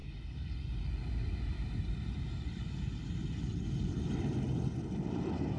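Jet aircraft passing: a heavy rumble growing louder, with a whine above it falling slowly in pitch.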